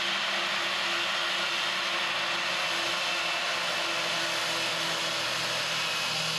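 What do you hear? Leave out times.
Boeing 777X-9's two GE9X turbofans running as the airliner taxis past: a loud, steady jet roar and whine.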